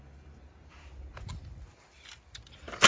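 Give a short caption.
Scattered clicks and clinks of die-cast toy cars being handled.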